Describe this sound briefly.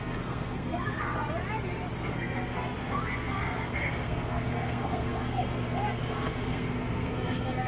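Fire engine's engine running steadily at pump speed to supply the hose lines, a loud continuous drone with a low hum.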